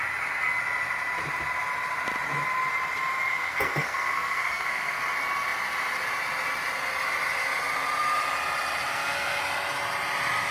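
ESU LokSound decoder in an HO-scale Athearn Genesis GP50 model playing a recorded EMD 16-645F3B diesel prime mover through the model's small speaker: a steady engine drone with a whine whose pitch drifts a little, and a few soft knocks in the first half.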